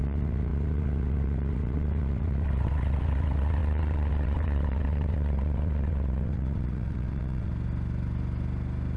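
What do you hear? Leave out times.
Ducati Scrambler 1100's air-cooled L-twin engine through a Termignoni exhaust, heard riding along at a steady cruise.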